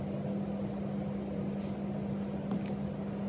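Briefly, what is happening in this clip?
Steady low machine hum.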